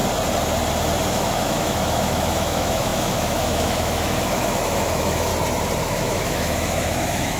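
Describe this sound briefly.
Tractor diesel engine running steadily, powering a thresher that is threshing taramira, with a low pulsing throb under a constant mechanical hum.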